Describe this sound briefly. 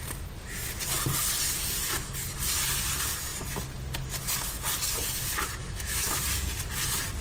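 Paper pages of a hardbound sketchbook being turned and smoothed flat by hand: soft, irregular paper rustling and sliding, with a few sharp clicks as pages and the cover are handled.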